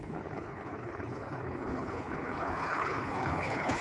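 Banger racing car's engine running hard as it drives past close by, growing louder to a peak near the end.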